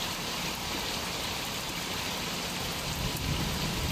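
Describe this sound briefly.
Steady rain falling on a garden and the surface of a swimming pool, an even hiss at a constant level.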